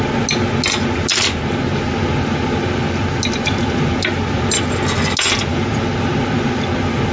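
Sharp clinks of metal skewers and chopsticks against a ceramic plate as grilled chicken breast and pork liver are slid off the skewers, about seven clinks in all, the loudest about two-thirds of the way through. A steady hum runs underneath.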